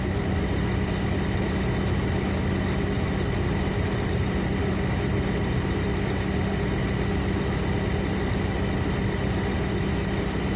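Heavy diesel engine idling steadily, with no change in speed.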